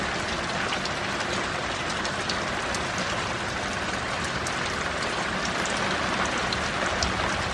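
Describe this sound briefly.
Steady rain falling, with many small drops ticking on surfaces.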